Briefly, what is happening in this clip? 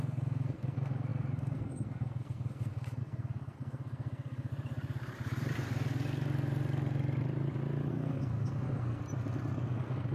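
A motor vehicle's engine running steadily, a loud, even, low drone.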